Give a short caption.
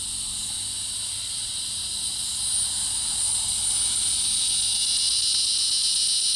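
Resonant cicada (Tibicen resonans) calling.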